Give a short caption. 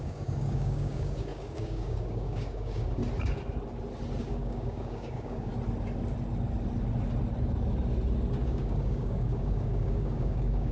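Steady low mechanical hum inside an enclosed ferris wheel gondola as it rides slowly upward.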